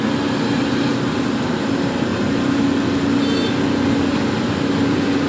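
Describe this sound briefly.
Pindad Excava 200 excavator's diesel engine running steadily under load, with a droning tone that wavers slightly in pitch, as the boom lifts and swings a bucket full of mud.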